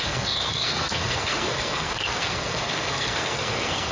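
Outdoor ambience: a steady background hiss with faint birds chirping now and then, and a couple of small clicks about one and two seconds in.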